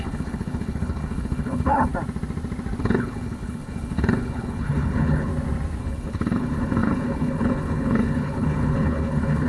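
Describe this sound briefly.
Trail motorcycle engine running steadily at low revs.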